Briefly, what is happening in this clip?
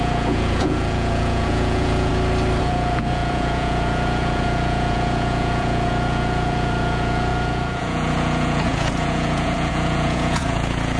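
A hand file rasping across chainsaw chain teeth in about eight to ten quick strokes.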